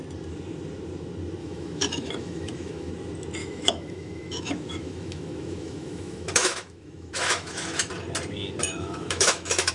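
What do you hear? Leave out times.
Steel pry bars clinking and scraping against a milling-machine spindle sheave and its ball bearing as they are worked under the bearing to pry it up the shaft.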